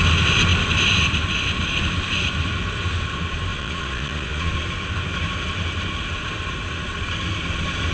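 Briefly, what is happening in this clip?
Motorcycle riding at speed: steady engine drone and rush of wind.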